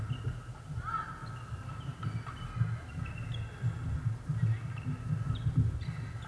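Sneakers squeaking on a hardwood gym floor and the dull thuds of footsteps as badminton players move about the courts, the squeaks coming in short scattered chirps over steady low thumping.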